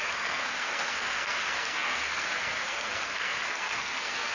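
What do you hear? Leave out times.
Concert audience applauding steadily, a dense, even run of clapping that keeps going throughout.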